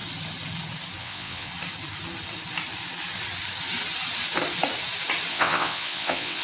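Mixed vegetables and steamed rice sizzling in a hot non-stick pan, a steady hiss. In the second half, light scrapes and knocks as a slotted wooden spatula spreads the rice over the vegetables.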